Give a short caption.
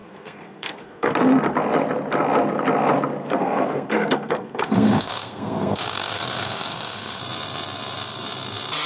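Workshop metalworking sounds in short cuts.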